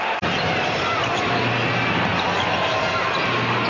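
Basketball being dribbled on a hardwood court over steady arena crowd noise, with faint voices. The sound drops out for an instant just under half a second in, at an edit, then carries on.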